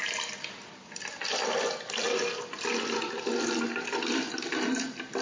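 Water poured from a plastic measuring jug into the narrow neck of a plastic water bottle, splashing inside as the bottle fills; the pour starts suddenly and runs on unevenly.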